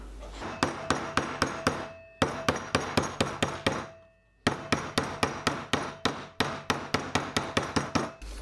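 A mallet beating a freshly annealed copper firebox tube plate flat on its former. The blows come fast, about five a second, in three runs separated by short breaks, starting about half a second in, with a faint ring from the metal.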